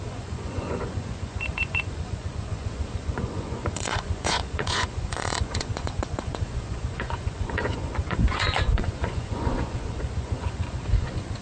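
Handling noise from a scoped PCP air rifle: a quick run of about a dozen clicks, typical of a scope turret being turned, then a louder clatter of clicks and knocks about eight and a half seconds in, over a steady low rumble.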